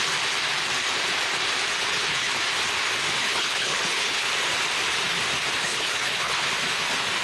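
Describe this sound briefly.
HO-scale model trains running on Roco Geoline track.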